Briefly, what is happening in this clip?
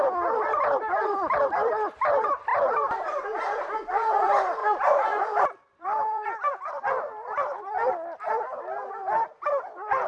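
A pack of young bear hounds barking and bawling treed together at the base of a tree, the sign that a bear is held up the tree.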